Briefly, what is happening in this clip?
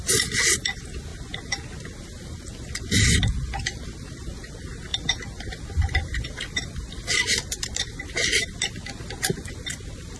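Close-up eating sounds of a person slurping and chewing noodles: wet mouth clicks and smacks with a few short, louder slurps.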